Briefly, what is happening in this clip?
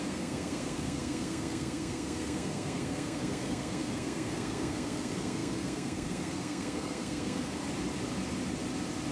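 Palm oil mill processing machinery running: the large rotating steel drum and fruit conveyor of the processing line give a steady, loud industrial drone with a constant low hum and no break.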